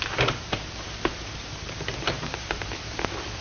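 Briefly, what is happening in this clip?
Scattered light clicks and clinks of cutlery and dishes at a table, with a couple of brief scraping rustles, over a steady low hum.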